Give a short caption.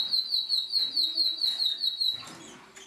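Red-factor canaries.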